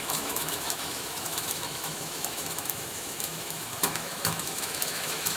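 N-scale model diesel locomotive pulling a coach along the track, a faint steady running whir with a couple of light clicks about four seconds in.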